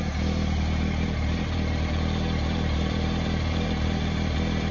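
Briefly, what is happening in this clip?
2008 Yamaha R1's inline-four engine idling steadily.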